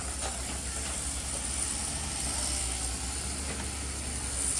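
A heavy engine running steadily at low revs, a deep continuous rumble.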